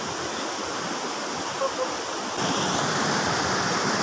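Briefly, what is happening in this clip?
Shallow rocky stream rushing over stones in small cascades, a steady wash of water.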